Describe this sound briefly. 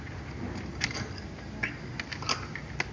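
Irregular light plastic clicks and taps as hands press on and handle a laptop keyboard.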